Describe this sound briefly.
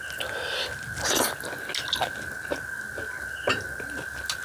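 Close-up eating by hand.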